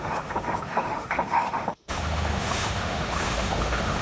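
Thick fish curry bubbling in a pan, with many small pops and crackles as it boils down. About halfway there is a brief break, and after it a steadier hiss with a low hum.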